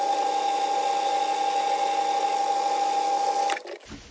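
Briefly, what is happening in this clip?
Myford ML7 lathe running steadily with a constant whine while taking a light turning cut on small hex bar stock.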